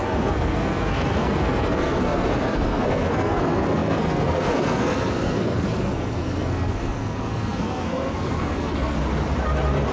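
Small waves washing against a rocky shoreline, with wind buffeting the microphone; the wash swells slightly about four seconds in and again near the end.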